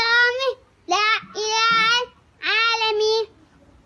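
A young boy's voice chanting in a high, sung tone: four drawn-out phrases, each held at a steady pitch, with short breaks between them.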